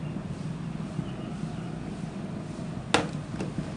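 A glass of beer set down on a ledge with one sharp clack about three seconds in, over a steady low rumble of background noise.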